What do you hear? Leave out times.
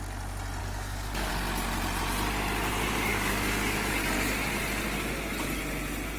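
Massey Ferguson 385 tractor's four-cylinder diesel engine running steadily while it pulls a tine cultivator through the soil.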